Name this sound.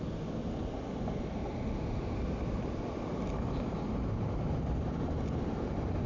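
city ambience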